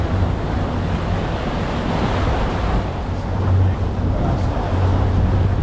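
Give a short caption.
Twin Mercury V10 350 Verado outboards running at low speed, a steady low hum, under the wash of water along the hull and wind buffeting the microphone.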